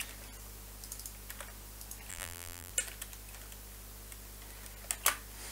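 Computer keyboard typing: a few faint, scattered keystrokes, the clearest about four and a half seconds in, over a steady low hum.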